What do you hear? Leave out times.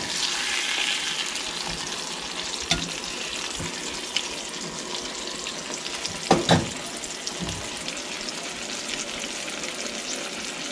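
Ribeye steak sizzling in olive oil in a stainless steel skillet, just flipped.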